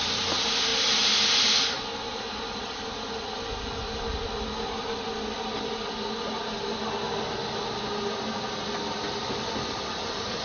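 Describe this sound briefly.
Narrow-gauge Double Fairlie 0-4-4-0 steam locomotive No.12 David Lloyd George drawing its train slowly along a platform.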